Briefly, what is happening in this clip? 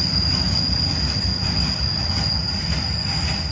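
Freight train of rail-carrying flatcars loaded with steel rail rolling past, its wheels rumbling on the track with a steady high-pitched wheel squeal.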